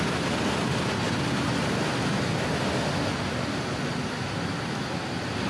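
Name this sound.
ambient noise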